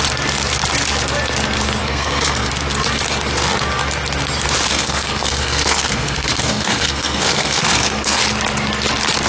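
Packaging crinkling and rustling as it is handled and opened, with irregular crackles.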